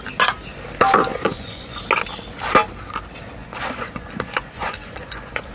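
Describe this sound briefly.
Semolina-and-flour dough kneaded by hand in a steel plate.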